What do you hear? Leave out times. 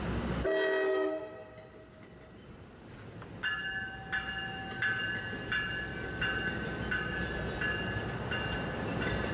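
Commuter train coaches rolling past close by in a steady rumble of wheels on rail. After a sudden break, a train of double-deck multilevel coaches goes by, with a run of wheel clicks over rail joints and high steady squealing tones from the wheels.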